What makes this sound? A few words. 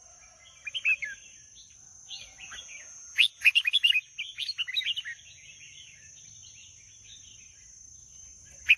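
bulbul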